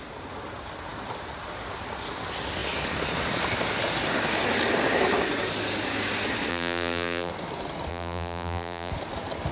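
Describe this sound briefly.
Gauge 1 Aster Rebuilt Merchant Navy live-steam locomotive running past.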